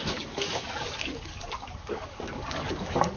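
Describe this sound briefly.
Sea water splashing and lapping against the side of a small fishing boat, with a few sharp clicks and slaps as small fish on a sabiki rig are handled.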